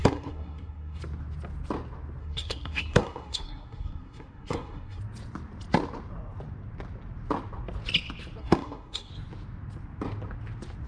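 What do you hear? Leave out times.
Tennis rally on a hard court.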